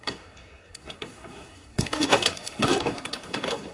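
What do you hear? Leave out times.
Flatbed sewing machine with a roller presser foot stitching a leather sandal upper.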